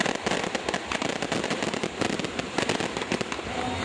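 Buscapé and barco de fogo fireworks burning: dense, rapid crackling and popping over a continuous rush.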